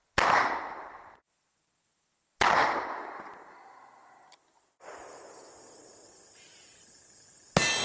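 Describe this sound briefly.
A Remington cartridge-conversion revolver (Uberti replica) firing black-powder .44-40 cartridges in a slow string of single shots.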